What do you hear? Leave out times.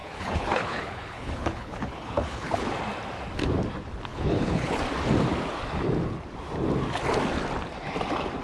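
Water splashing and lapping against a kayak's hull as it is paddled through shallow, choppy water, with wind buffeting the microphone.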